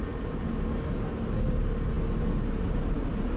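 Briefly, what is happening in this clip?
Open-top double-decker bus running at low speed, its engine and road noise rumbling steadily.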